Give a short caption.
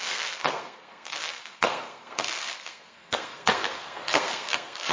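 Lawman firework cake firing its shots in quick succession.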